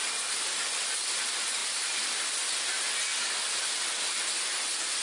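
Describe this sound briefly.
Factory-floor noise from automatic pasta packaging and baling machinery: a loud, steady, even hiss.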